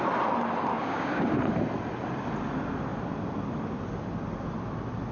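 Road traffic: a car passing, its tyre and engine noise fading over the first two seconds or so, then a steady hiss of traffic noise.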